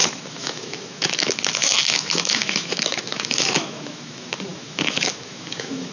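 Foil Pokémon booster-pack wrapper crinkling and tearing in the hands: one sharp crackle, then a longer run of crinkling for a couple of seconds, then another short crackle.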